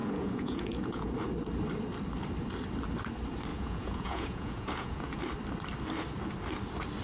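Close-miked chewing of a macaron, with many small, sharp crackles and clicks as the crisp shell breaks up in the mouth.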